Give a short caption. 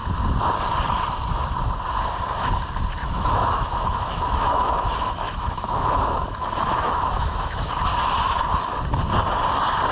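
Wind rushing and buffeting over the microphone of a skier moving downhill, mixed with the hiss and scrape of skis sliding on groomed snow: a loud, steady rush that swells and eases a little but never stops.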